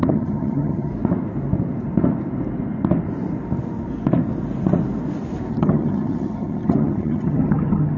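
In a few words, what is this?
fireworks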